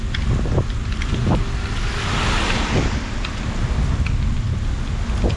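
Wind buffeting the microphone while riding a bicycle, a steady low rumble, with scattered clicks and rattles. A hiss swells and fades about two seconds in.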